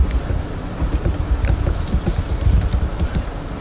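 Irregular soft thumps and light clicks, like typing on a computer keyboard and small knocks on a desk close to the microphone.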